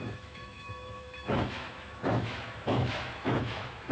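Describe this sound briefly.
A steam locomotive pulling a passenger train.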